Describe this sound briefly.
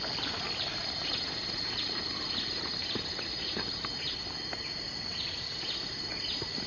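Steady high-pitched drone of insects.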